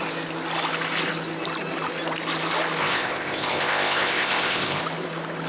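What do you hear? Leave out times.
Kayak paddle strokes and water splashing and lapping close around a plastic kayak's hull, with a steady low hum underneath.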